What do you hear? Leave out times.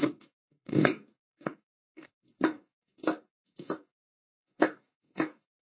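Kitchen knife cutting through an onion onto a plastic cutting board.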